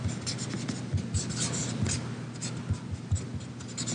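Felt-tip marker writing on paper: faint, irregular scratches and taps of the pen strokes.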